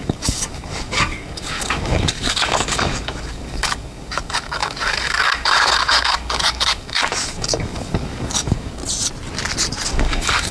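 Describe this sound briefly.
Sandpaper rubbed by hand over dried spot putty on a 1968 Ford Torino's metal shift plate.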